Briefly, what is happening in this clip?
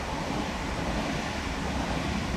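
ÖBB Railjet passenger train running past at speed, a steady rush of wheels on rails and air.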